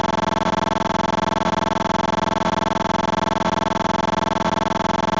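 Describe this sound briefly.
A steady, unchanging drone made of several held tones, at the same level throughout.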